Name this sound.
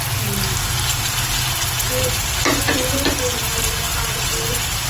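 frying onions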